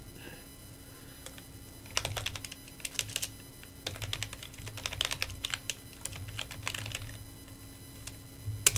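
Typing on a computer keyboard: short runs of key clicks with brief pauses, and one louder keystroke near the end.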